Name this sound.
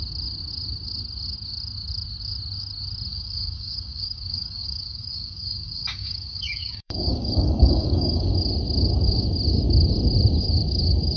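thunder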